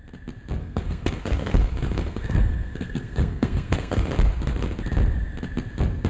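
Fireworks crackling and popping densely over deep low thumps. A steady high tone comes in three times, about a second each.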